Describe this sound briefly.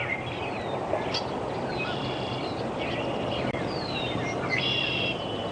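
Marsh ambience.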